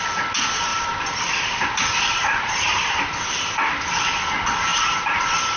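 A Henckels straight razor being stropped on an unpasted hanging strop: faint, even swishes of the blade along the strop, about two a second, with an occasional light click as the razor is turned over. This is the edge being finished after honing, with no abrasive paste on the strop.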